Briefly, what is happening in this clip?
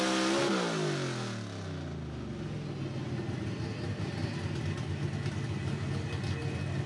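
Small-block Chevy V8 of a 4x4 pulling truck held at high revs under full load while dragging a weight-transfer sled, its pitch rising and dipping a few times.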